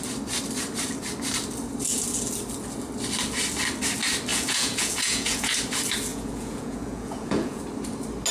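A hand-twisted salt and pepper grinder grinding seasoning over a stainless steel bowl: a quick run of dry, crunchy clicks for several seconds, stopping about six and a half seconds in. A steady low hum sits underneath.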